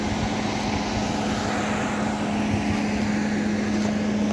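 Steady motor hum, a constant low drone with a fainter tone above it, over even background noise.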